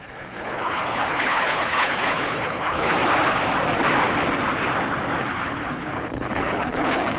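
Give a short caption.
F-104 Starfighter jet engine noise as the fighter flies low over the range.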